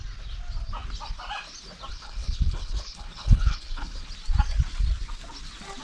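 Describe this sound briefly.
Chickens clucking.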